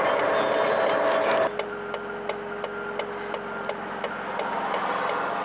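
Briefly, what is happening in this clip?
Truck-mounted road sweeper running with a steady whine, heard from close behind.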